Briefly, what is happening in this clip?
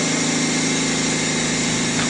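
Air supply motor for a trenchless pipe-lining rig switching on with a steady hum.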